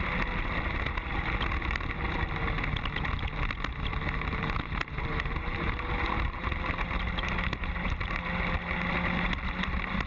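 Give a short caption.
Carcross buggy's engine running hard under racing load, heard through a camera mounted on the car, its pitch rising and falling with the throttle. Short knocks and rattles from the rough dirt track run through it.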